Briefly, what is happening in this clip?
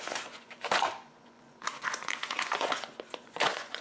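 Plastic vacuum-sealer bags of meat crinkling and rustling as they are picked up and shuffled about, in several bouts with short pauses between.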